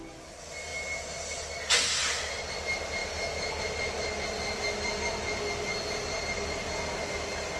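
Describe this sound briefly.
Union Pacific passenger train cars rolling over a steel girder bridge: a steady rumble of wheels on rail.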